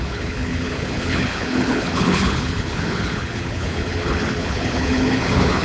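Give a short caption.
Coal hopper wagons of a long freight train rolling past close by: a steady rumble of wheels on rails, with short steady tones that come and go.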